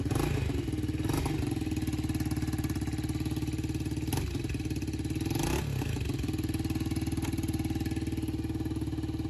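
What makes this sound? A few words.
motorcycle engine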